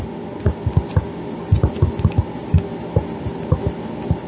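Stylus tapping and clicking on a drawing tablet while writing by hand, a quick irregular run of light knocks.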